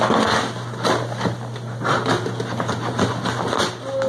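A taped cardboard shipping box being opened by hand: irregular crackling and scraping of cardboard and packing tape, with a louder crack near the end.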